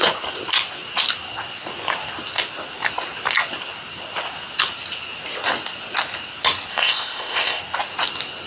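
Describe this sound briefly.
Close-miked chewing of a mouthful of rice and fish curry, with many irregular wet mouth clicks and smacks.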